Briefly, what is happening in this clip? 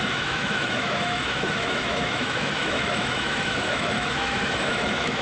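Power drill turning a 3D-printed compost shredder's plastic cutter rollers as food scraps go through.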